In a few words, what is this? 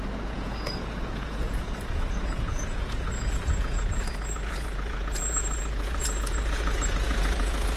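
truck engine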